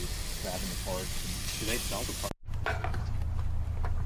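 Sausage sizzling on a griddle over a propane camp stove, with faint voices behind it. About two and a half seconds in the sizzle cuts off, and a louder low rumble with a few sharp clicks follows.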